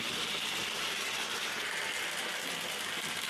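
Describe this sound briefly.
Hornby BR Class 7MT Britannia model steam locomotive running fast round a model railway: the tender-mounted motor whirs and the wheels clatter on the track joints.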